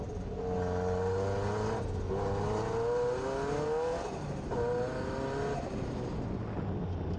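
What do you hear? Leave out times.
Cosworth engine of a Fiesta Proto off-road racer, heard from the cockpit, revving hard.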